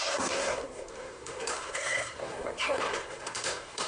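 Rubber fat-bike inner tube handled with gloved hands: irregular rubbery rustling and scraping, with a short squeak about two seconds in.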